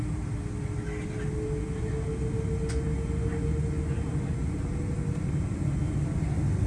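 Boeing 777-200ER's Rolls-Royce Trent 892 jet engines running up for the takeoff roll, heard from inside the cabin over the wing: a steady low rumble growing slowly louder, with a faint whine that rises slightly in pitch and fades out about five and a half seconds in.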